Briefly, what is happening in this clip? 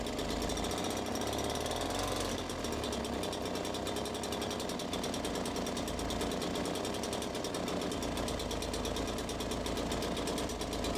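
British Seagull Silver Century single-cylinder two-stroke outboard running steadily with a fast, even firing beat, its propeller churning water in a test bin. This is its first run after restoration.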